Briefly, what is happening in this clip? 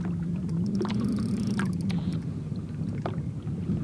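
Boat motor running steadily at low speed, a low hum that wavers slightly in pitch, with scattered light clicks and taps over it.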